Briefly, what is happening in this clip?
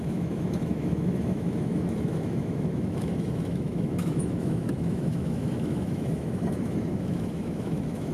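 Cabin noise of an Airbus A380 on its takeoff roll.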